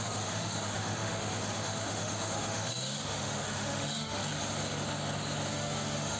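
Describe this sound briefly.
Mahindra 575 and New Holland 3630 diesel tractor engines running hard under load in a tractor tug-of-war.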